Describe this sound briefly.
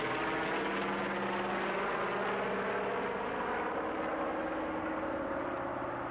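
Canadair CL-215 water bomber's twin radial piston engines and propellers passing low overhead.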